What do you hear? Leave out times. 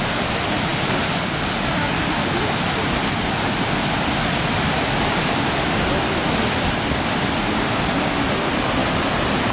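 Water of a waterfall cascading over mossy rock ledges close by: a loud, steady rush.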